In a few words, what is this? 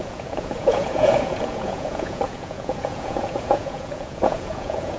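underwater water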